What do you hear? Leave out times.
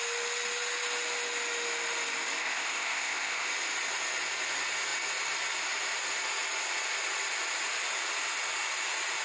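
Electric drill clamped upright in a drill stand and used as a homemade spindle sander, its motor running steadily while a sanding drum in the chuck smooths the edges of a cut board piece.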